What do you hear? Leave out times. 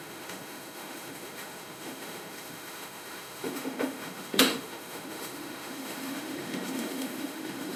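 Metal clanks and clicks of a lathe chuck being changed by hand, a steel chuck key turning in the chuck and steel parts knocking together, with about five sharper knocks spread through.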